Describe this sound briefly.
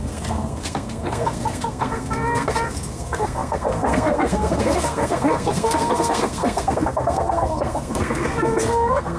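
A flock of backyard chickens clucking as they feed on Swiss chard, short calls repeating throughout.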